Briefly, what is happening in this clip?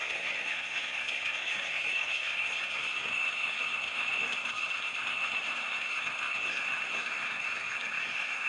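HO-scale model freight trains running: a steady mechanical running hum and rattle of the models on the track.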